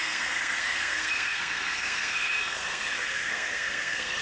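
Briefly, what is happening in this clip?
Cooling fan of a Le Duo curling-and-straightening hair styler blowing a steady hiss.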